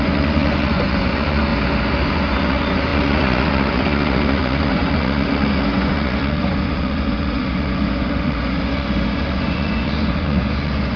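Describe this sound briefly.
2016 Bobcat E42 mini excavator's four-cylinder turbo diesel engine running.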